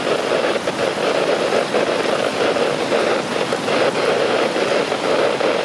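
Water rushing and churning into a lock chamber as the lock is flooded: a loud, steady rush of turbulent water.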